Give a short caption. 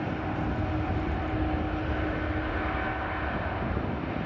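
Boeing 787-9's GE GEnx turbofan engines running on the runway with a steady roar.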